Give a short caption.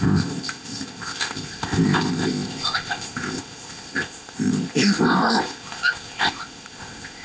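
Young wild boar feeding together: soft low grunts mixed with chewing and crunching of food.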